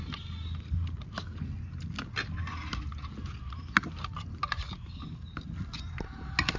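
Gamefowl roosters crowing in the background over a low steady rumble, with scattered light clicks of a metal spoon against a plate.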